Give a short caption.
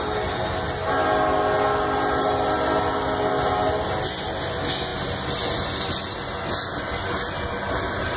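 Union Pacific work train's locomotive horn sounding from well up the line.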